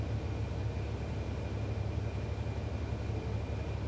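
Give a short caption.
A 2011 NABI 40-SFW transit bus's Cummins ISL9 diesel running with a steady low drone and a faint steady whine.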